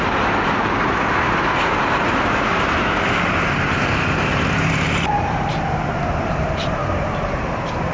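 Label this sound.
road traffic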